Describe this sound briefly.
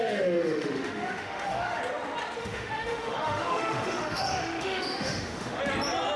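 A basketball being dribbled on a hardwood gym floor, with spectators' and players' voices echoing around the hall.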